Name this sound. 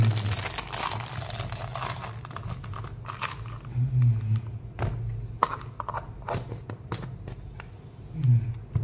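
candy wrapper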